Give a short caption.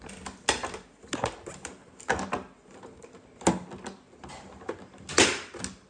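Irregular clicks, taps and knocks of small objects being handled.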